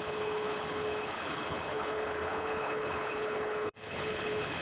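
Steady rushing noise with a faint steady hum under it, broken off for an instant about three and a half seconds in.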